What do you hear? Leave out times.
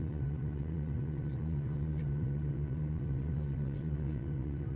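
Steady low drone inside the cabin of a Boeing 737-800 on the ground, its CFM56-7B engines idling, with a constant hum and a faint steady whine above it.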